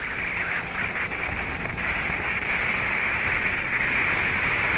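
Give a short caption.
Go-kart running on track, heard from a camera mounted on the kart.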